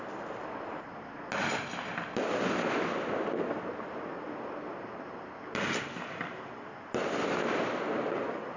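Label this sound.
roman candle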